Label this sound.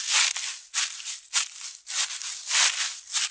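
footsteps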